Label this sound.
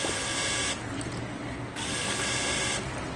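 filling machine pump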